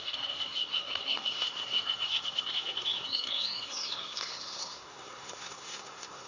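A bird singing: a long, fast run of repeated high chirping notes for about four seconds, then a couple of rising whistled notes and a short buzzy trill.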